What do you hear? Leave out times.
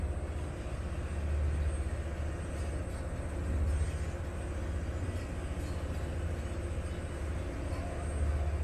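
Vaporetto water bus's engine running steadily underway.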